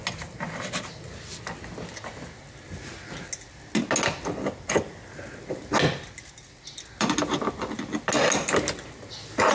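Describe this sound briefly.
Metal seat-belt mounting hardware (the belt's steel anchor plate, bolt and washers) clinking and rattling as it is handled, in scattered sharp clicks that come in short clusters.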